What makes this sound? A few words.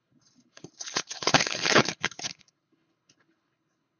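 card pack wrapper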